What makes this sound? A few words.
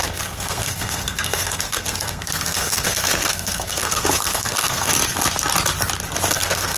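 paper wrapper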